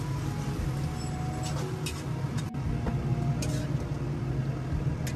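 Leafy greens sizzling in a hot wok while a metal spatula stirs and scrapes them, with scattered sharp clinks of metal on the wok, over a steady low hum. Near the end the greens are scooped out onto a plate.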